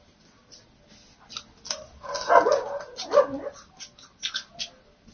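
Crispy fried chicken crackling and crunching as it is torn apart and chewed close to the microphone: a string of short, sharp crisp clicks. About two seconds in, a louder pitched call stands out for about a second.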